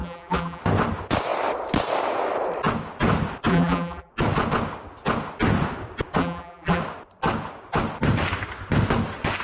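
A run of gunshots, roughly two a second at irregular spacing, each followed by a short echo.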